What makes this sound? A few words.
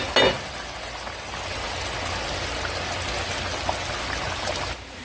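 simmering pot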